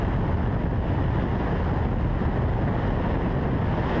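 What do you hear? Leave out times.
Single-engine light aircraft's piston engine and propeller droning steadily inside the cabin.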